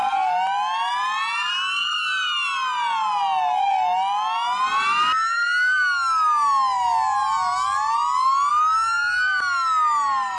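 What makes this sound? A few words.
police siren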